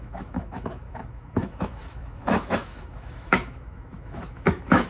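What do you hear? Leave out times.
Scissors cutting and scraping at the packing tape on a cardboard box: irregular snips, scratches and rustles of cardboard.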